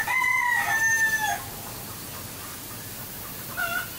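A bird's drawn-out call lasting about a second and a half, with a short, fainter call near the end.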